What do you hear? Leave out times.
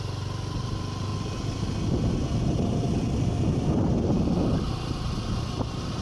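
Motorcycle engine running steadily while riding.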